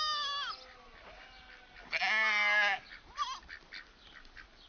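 Goats bleating: a short high call at the start, then a loud, longer wavering bleat about two seconds in, and a brief fainter call after it.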